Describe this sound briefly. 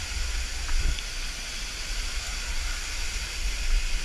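Waterfall pouring with a steady rushing hiss, with low buffeting rumble on the microphone and a few faint clicks.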